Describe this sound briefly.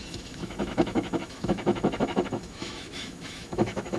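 A coin scratching the coating off an instant lottery scratch ticket, in about ten short bursts of rapid back-and-forth scrapes with pauses between them.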